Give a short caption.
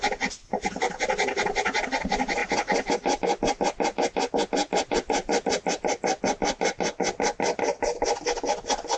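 Ballpoint pen scratching across paper in rapid back-and-forth hatching strokes, with a few brief pauses.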